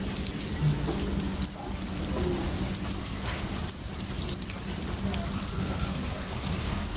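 Heavy rain pouring down, a dense steady hiss full of small drop impacts, with a steady low hum underneath.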